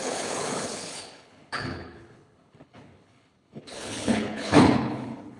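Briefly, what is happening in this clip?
Power drill running in two short bursts.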